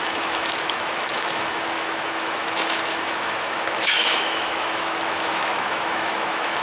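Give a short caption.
Heavy galvanized-wire cattle panel clinking and rattling as it is wrestled by hand into position against metal T-stakes, with a few sharp metallic clinks.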